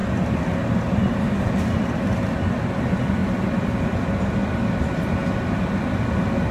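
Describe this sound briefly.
E653 series electric multiple unit standing at the platform with its onboard electrical equipment running: a steady hum and low rumble with a few constant high tones over it.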